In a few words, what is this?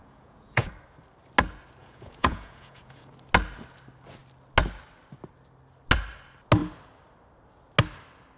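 axe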